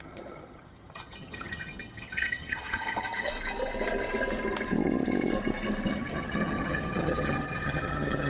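Homemade Irish cream poured from a blender jar through a funnel into a glass swing-top bottle. The pouring starts a little way in, and the filling bottle gives a tone that rises slowly in pitch as the level climbs, briefly louder a little past halfway.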